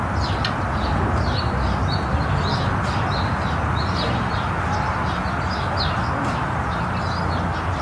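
Small birds chirping, many short high chirps in quick succession, over a steady low hum and background noise.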